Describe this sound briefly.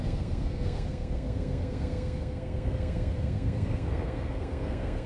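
Steady wind rush and low road and engine rumble inside a motorcycle helmet at road speed, picked up unprocessed, with noise cancelling off, by a clip-on wireless lavalier mic on the helmet's intercom boom. A faint steady tone sits above the rumble.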